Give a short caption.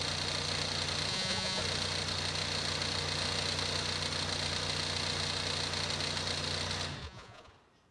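Ford Transit Connect 1.8 TDCi diesel engine cranking briefly and catching.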